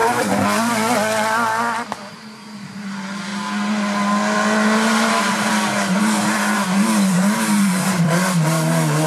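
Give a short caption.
Rally cars at full throttle, passing one after another on a closed stage. The engines rev up and down sharply through gear changes and lifts, with tyre squeal at times. The last pass is a Mitsubishi Lancer Evo X.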